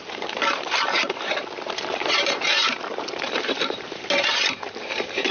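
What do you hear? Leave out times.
Metal ladle clinking and scraping against an aluminium cooking pot of beef bones and onions as it is stirred, in many short, irregular clinks.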